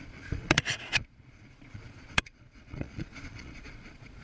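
Sharp handling knocks from a fishing rod and spinning reel being gripped and moved: a quick cluster of four or five about a second in, then one more a little past two seconds, over a steady low rumble.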